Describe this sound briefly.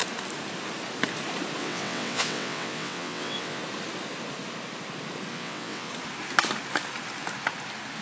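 Steady wash of sea surf on a rocky shore.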